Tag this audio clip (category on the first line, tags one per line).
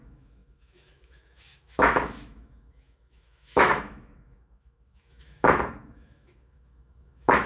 Sound effects > Natural elements and explosions
brick
drop
foley
Phone-recording